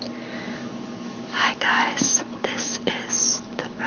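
Soft whispered speech close to the microphone, starting about one and a half seconds in, with small clicks between the words over a faint steady hum.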